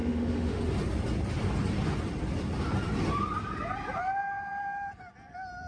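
Expedition Everest roller coaster train rumbling loudly along the track, then riders screaming. From about three seconds in, several long, overlapping screams start, hold, and slide down in pitch near the end as the train plunges down the outdoor track.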